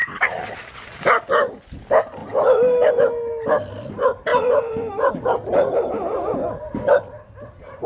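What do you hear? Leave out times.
A dog barking and yelping over and over in short, sharp calls.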